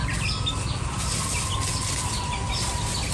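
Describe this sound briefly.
Birds chirping and calling in the open air, with many short repeated chirps.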